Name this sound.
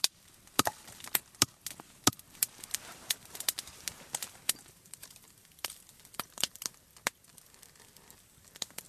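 campfire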